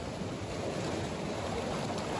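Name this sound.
ocean waves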